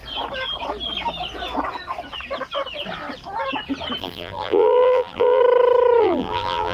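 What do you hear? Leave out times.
A flock of chickens clucking.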